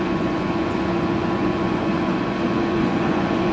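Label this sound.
electric train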